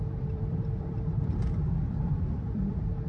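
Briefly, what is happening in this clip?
Dodge Charger GT's V6 engine and tyre and road noise heard from inside the cabin at highway speed, as the car accelerates hard from about 107 to 121 mph. It makes a steady, loud low rumble.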